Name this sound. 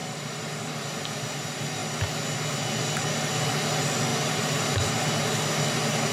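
machine hum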